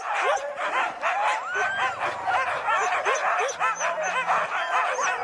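A team of harnessed sled-dog huskies yipping, whining and barking all at once, a dense chorus of overlapping short rising-and-falling cries with no break. It is the eager clamour of sled dogs hitched up at the start and waiting to run.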